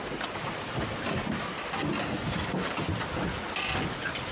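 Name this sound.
footsteps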